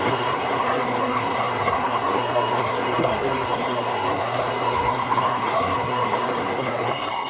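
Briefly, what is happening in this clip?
A boring head in a machine spindle makes a steady cut, boring out a worn pin hole in the steel plate of a backhoe link.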